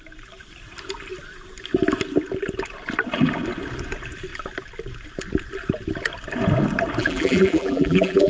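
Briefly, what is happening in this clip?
Water recorded with the microphone underwater.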